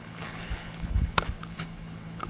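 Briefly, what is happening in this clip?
Scattered light knocks and handling noises as a landed largemouth bass is unhooked at the side of a small boat, over a steady low hum.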